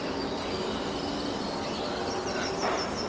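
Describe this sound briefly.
Outdoor ambience: small birds chirping and trilling over a steady background hum, with a few brief light clicks.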